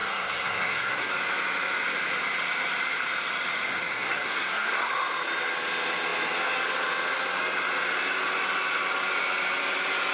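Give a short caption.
Snowmobile engine running steadily under way, heard from on the sled, its pitch rising and falling gently with the throttle.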